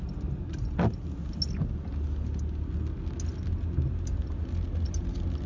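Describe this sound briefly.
Car cabin sound while driving on a wet road.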